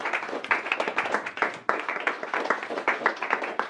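Small group of people applauding, many quick overlapping hand claps.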